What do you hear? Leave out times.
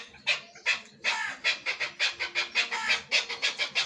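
Chukar partridge calling.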